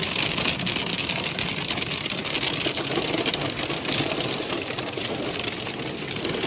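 Hail hitting a car's roof and windscreen, heard from inside the cabin: a loud, dense clatter of many small impacts over a deep rumble.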